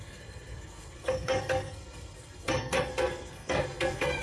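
Metal padlock and barrel bolt rattling against a wooden door as a cat paws at it, in three quick bursts of sharp, ringing clanks.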